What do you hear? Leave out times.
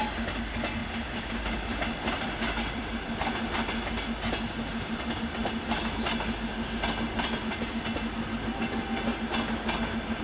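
Two Soviet M62 diesel locomotives in multiple, their two-stroke V12 diesels running under power with a steady pulsing drone as they haul a passenger train away.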